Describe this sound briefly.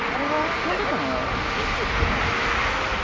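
Distant jet noise from an Airbus A380-841's four Rolls-Royce Trent 900 engines at low thrust while taxiing: a steady rush with a faint steady whine.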